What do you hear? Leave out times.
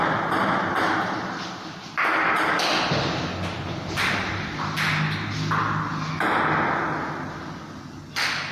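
Table tennis rallies: a celluloid ball clicking off rubber rackets and a Stiga table in quick succession, each hit ringing on in a reverberant room, with short lulls between points.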